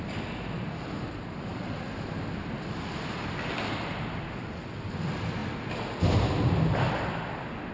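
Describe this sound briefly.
Indoor ice hockey rink ambience picked up from behind the goal: a steady rushing hiss of skates and arena noise, broken a few times by short knocks and scrapes of sticks, puck and boards.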